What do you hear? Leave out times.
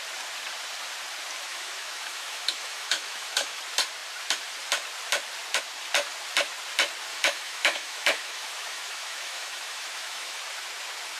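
Small hammer driving a nail through a bamboo tube into a wooden post.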